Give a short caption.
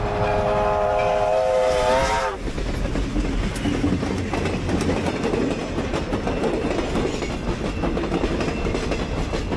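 A passenger train passing close by at a level crossing.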